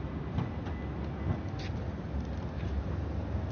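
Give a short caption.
Steady low rumble of luggage wheels rolling over paving tiles.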